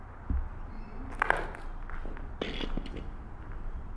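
Footsteps on a concrete floor littered with debris: a few scattered steps and scuffs, the loudest about one and a half seconds in.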